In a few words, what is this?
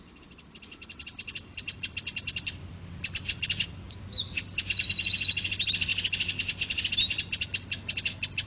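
songbird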